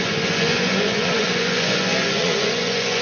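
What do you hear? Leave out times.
Quad ATV engines running and revving at a grass drag strip.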